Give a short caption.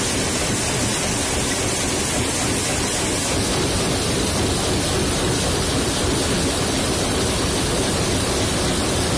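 Loud, steady din of aluminium can production-line machinery: a dense mechanical roar with a faint steady hum underneath.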